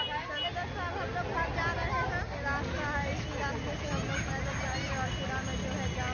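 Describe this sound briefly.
Hubbub of many people talking at once, with motor traffic rumbling underneath: motorcycles and a three-wheeler auto-rickshaw passing on the street.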